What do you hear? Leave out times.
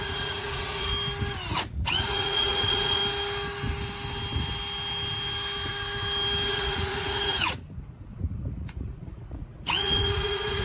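AEG 18V brushless cordless drill running free with an empty chuck: a steady, high motor whine at one constant speed. The trigger is let go several times.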